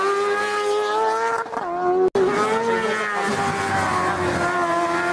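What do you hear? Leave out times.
Race car engines revving hard and rising and falling in pitch through gear changes as one car after another takes the bends, with some tyre squeal.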